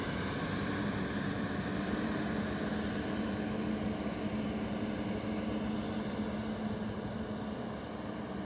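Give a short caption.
Motor grader diesel engines running steadily as the graders drive and work.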